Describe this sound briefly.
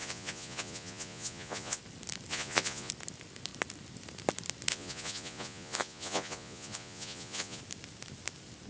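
Campfire of oak logs crackling, with frequent sharp pops over a steady hiss.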